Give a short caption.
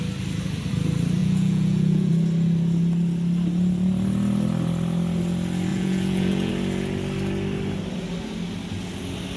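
A motor engine running steadily with a low drone.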